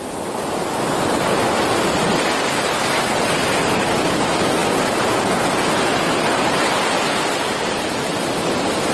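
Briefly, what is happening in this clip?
Small waves washing up on a sandy beach.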